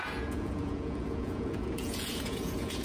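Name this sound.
miter saw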